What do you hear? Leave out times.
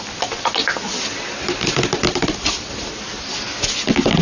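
Long fingernails tapping quickly on a small glass bottle of face oil, in fast runs of sharp clicks with a short pause in between.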